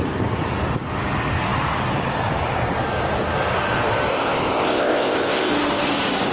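Airliner on low final approach passing overhead to land. Its engines make a steady rushing noise that grows gradually louder, with a faint steady whine.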